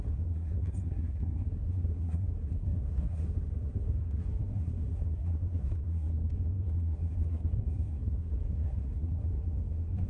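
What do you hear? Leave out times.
Steady low rumble of a vehicle driving along a rough, dusty unpaved road, the noise even and unbroken.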